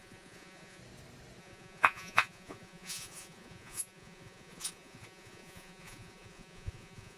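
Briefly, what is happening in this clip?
Loose Lego plastic pieces clicking and clattering against each other and the tabletop as a hand picks through them: a scatter of sharp clicks.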